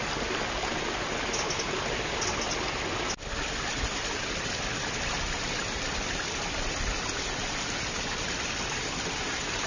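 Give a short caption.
Gorge stream rushing and splashing steadily over rocks.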